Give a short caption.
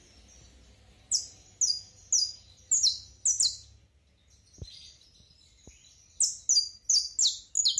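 Young male saffron finch (canário-da-terra) singing. It sings repeated short phrases of sharp, high, downward-sweeping notes, several notes in quick succession.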